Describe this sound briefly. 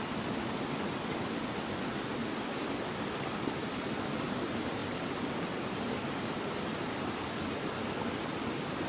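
Steady rushing of flowing water from a stream, a constant even wash with no distinct events.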